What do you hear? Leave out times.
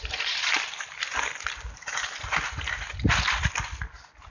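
Leaves and brush rustling and crackling steadily as someone pushes through dense undergrowth, with irregular low thumps from movement.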